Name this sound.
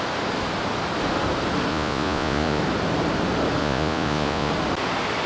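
ocean waves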